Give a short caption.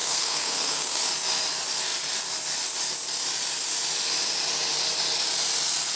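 Gravity-feed paint spray gun spraying primer.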